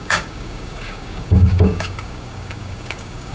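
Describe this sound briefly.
A run of sharp clicks and knocks as kitchen things are handled and set down.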